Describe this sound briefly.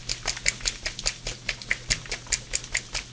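A small bottle of brown liner paint being shaken hard to remix paint that has not been used recently.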